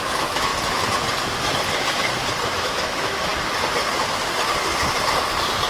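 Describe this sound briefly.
Heavy hailstorm with golf-ball-sized hailstones, about 4 to 5 cm, pounding down in strong wind: a loud, dense, continuous clatter of countless impacts.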